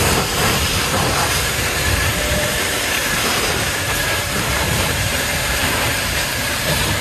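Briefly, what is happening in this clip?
Water jetting in a steady hiss while a solar water heater is flushed clean.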